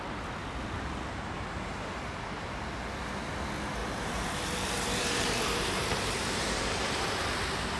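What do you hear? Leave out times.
Steady road traffic at a wide city intersection, cars and buses passing.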